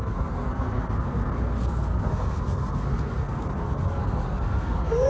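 Steady low road and engine rumble inside a moving car's cabin at highway speed. Near the end a voice starts one long, held exclamation.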